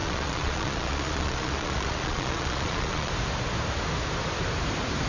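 Water rushing loudly and steadily inside a small rock grotto.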